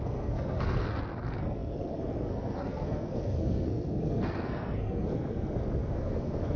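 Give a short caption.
Wind buffeting an action camera's microphone on a fast ski run downhill, a heavy steady rumble.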